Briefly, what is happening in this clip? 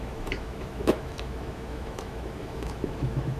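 Chewing and biting a mouthful of fried chicken sandwich up close.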